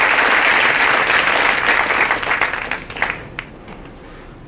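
Studio audience applauding, dying away about three seconds in with a few last scattered claps.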